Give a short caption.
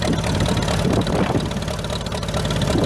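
Farmall M tractor's International 4.1-litre four-cylinder gas engine being started.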